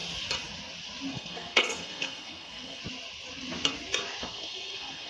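A spoon stirring vegetables and chicken in a metal pot, scraping and clinking against the pot several times, over a steady sizzle of frying.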